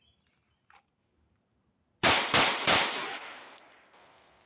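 Three quick shots from a Walther PPQ SC subcompact 9mm pistol, about a third of a second apart, the last report fading away over about a second and a half.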